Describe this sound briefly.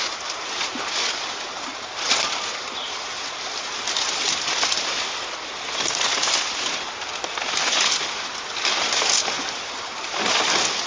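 Leaves rustling and crackling as a banana plant's leaves, dry ones among them, are handled and pulled. The noise comes and goes in swells, with a few sharp snaps spread through it.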